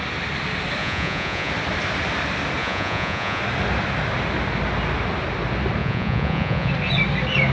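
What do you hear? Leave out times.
Steady outdoor rushing noise with a low hum under it.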